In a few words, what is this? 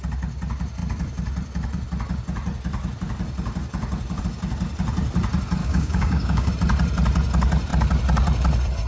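motorcycle engine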